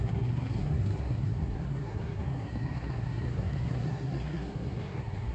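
Steady street ambience dominated by the low rumble of road traffic.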